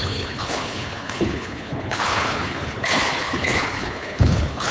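Badminton rally: racquets striking a shuttlecock back and forth, several sharp hits echoing around a large hall, with short high shoe squeaks on the court floor. A heavy thump of a player's footfall, the loudest sound, comes near the end.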